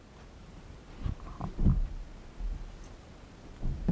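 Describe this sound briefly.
Rummaging and handling noise: irregular knocks, thumps and rustles as things in a box are moved about and the microphone is jostled.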